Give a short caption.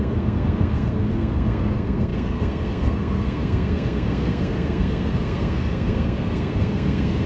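Steady road and engine noise inside a moving car's cabin, a continuous low rumble with no change.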